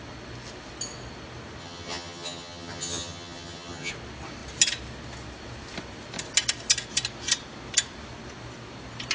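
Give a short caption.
Irregular metallic clinks and taps of hand tools and bolts against steel under a vehicle, over a steady low background hum.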